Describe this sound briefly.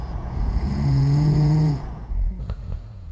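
A person imitating snoring.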